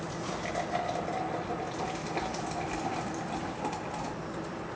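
Hot water poured in a steady stream from a gooseneck kettle into a glass French press onto coffee grounds, filling it.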